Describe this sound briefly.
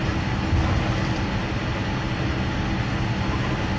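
Airliner cabin noise while taxiing slowly on the ground: a steady drone and rumble from the jet engines at idle and the aircraft rolling over the taxiway.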